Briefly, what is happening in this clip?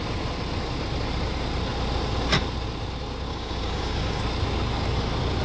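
Scania R490's 13-litre straight-six diesel idling steadily, heard from inside the cab.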